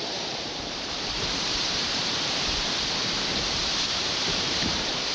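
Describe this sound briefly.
Whitewater rapids rushing, a loud steady hiss of churning water with an irregular low rumble underneath.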